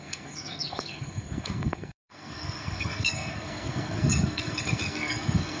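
Small birds chirping in short calls and quick falling whistles, over irregular low gusts of wind buffeting the microphone. The sound drops out completely for a moment about two seconds in.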